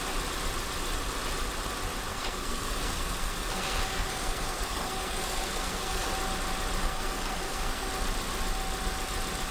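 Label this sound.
car engine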